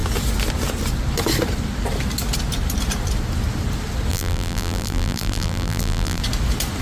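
Sheet of paper being folded and handled, with scattered crinkles and small clicks, over a steady low background rumble.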